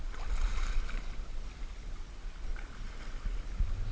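Water splashing as a hooked striped bass thrashes in the shallows, in a couple of flurries, over a steady low wind rumble on the microphone.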